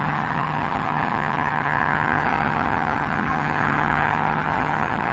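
Steady background noise: an even, unchanging hum with no distinct events.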